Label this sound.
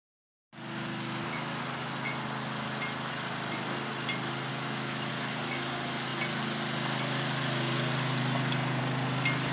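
backhoe engine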